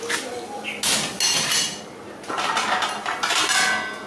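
Stainless steel trays and bowls clattering and clinking against each other as they are handled and stacked, in two spells with short metallic rings.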